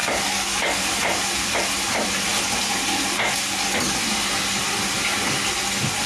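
Sharp knife strokes on a cutting board, about two a second at first, then two more after a short pause, over the steady sizzle of chopped onion, garlic and chili frying in a sauté pan.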